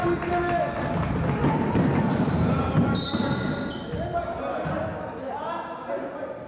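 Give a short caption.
Basketball game sounds in a gym: the ball bouncing on the hardwood floor amid players and spectators shouting and calling out, echoing in the hall, with a few short, high sneaker squeaks.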